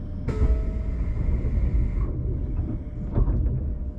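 A train's compressed air hissing out for about two seconds, starting half a second in and cutting off sharply, over the steady low rumble of a train at the platform.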